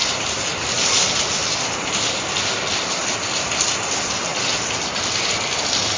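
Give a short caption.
Steady rain falling: an even hiss of rain with many small individual drop hits.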